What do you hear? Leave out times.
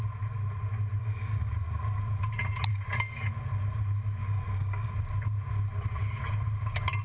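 1994 Ford Bronco driving slowly off-road over dirt, heard from under the chassis beside the front wheel: a steady, loud low rumble of engine, drivetrain and tyres.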